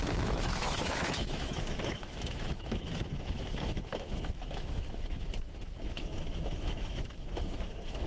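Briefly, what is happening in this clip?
Tornado winds roaring around a house, heard through a home camera's microphone with heavy wind buffeting.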